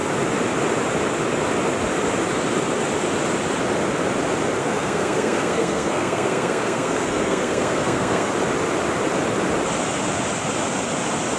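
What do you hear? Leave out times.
Whitewater of a river rapid rushing steadily over rocks.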